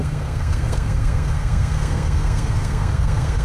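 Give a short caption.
Wind buffeting the microphone, a steady low rumble, with faint clicks from the shallow water and rocks underfoot.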